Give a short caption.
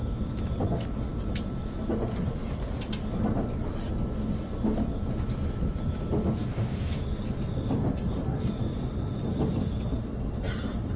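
Passenger train running on rails and slowing down from about 80 to under 20 km/h, heard from inside the car: a steady low rumble with clickety-clack of the wheels over rail joints, the clicks coming further apart as it slows. A thin steady whine sounds over it for much of the time.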